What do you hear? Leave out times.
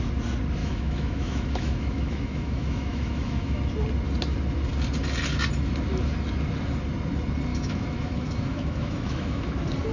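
Cabin noise inside a Chiltern Railways Mainline Mark 3 coach hauled by a Class 68 diesel locomotive: a steady low rumble of the train running along the track, with a few short clicks and rattles from the coach.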